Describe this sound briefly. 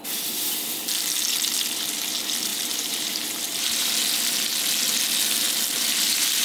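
Flour-coated chicken pieces shallow-frying in hot olive oil for karaage, with a dense, steady sizzle.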